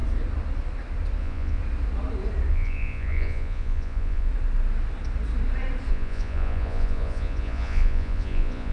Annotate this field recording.
Cahors, Eglise Saint-Barthélémy.